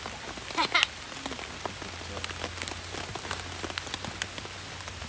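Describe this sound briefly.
Rain pattering on a tent, heard from inside.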